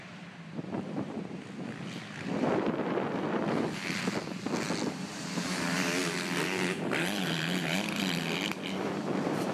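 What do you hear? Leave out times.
MX2-class motocross bikes racing past, their engines revving up and down through the gears.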